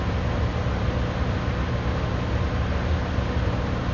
I recorded my air conditioner sound recently. It's one of those thermostat style ones, not the window attachment one. This was recorded right on the vent taking in air as well.
Setup:
Zoom H1 (for stereo sounds)
Rode Videomic NTG (for mono sounds)
ac, air-conditioner, air-conditioning, hum, noise, ventilator